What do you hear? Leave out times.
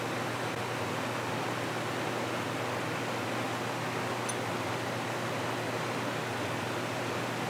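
Large drum fan running: a steady rush of air over a constant low hum.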